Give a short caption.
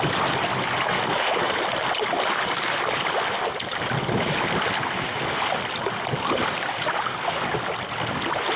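Water splashing and lapping around a kayak as it is paddled along, with wind buffeting the microphone.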